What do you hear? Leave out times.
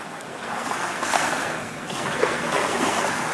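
Small waves lapping and splashing at the water's edge, with wind on the microphone.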